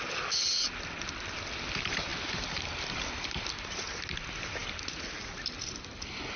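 Wind rumbling on the microphone, with a short hiss about half a second in and a handful of sharp clicks from a hand working a multiplier fishing reel.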